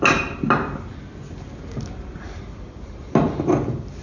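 Steel hand wrench clinking against the wheel bolts of a 1970 Fiat 500 L's steel wheel as the bolts are loosened: three sharp metallic clinks about half a second apart, then another about three seconds in.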